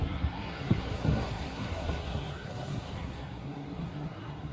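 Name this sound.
siren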